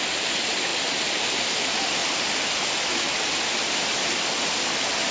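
Waterfall cascading down a rock face, a steady, even rush of falling water.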